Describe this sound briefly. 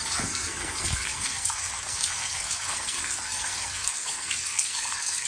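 Water trickling and dripping steadily into a limestone spring.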